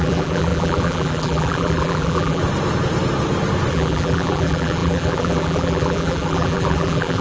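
Steady drone of ship's engine-room machinery, a low rumble with a wash of noise above it.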